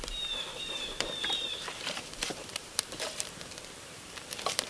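Scattered crackles and clicks from a small wood campfire being poked with a stick, with a bird singing a short run of high whistled, down-slurred notes for about a second and a half near the start.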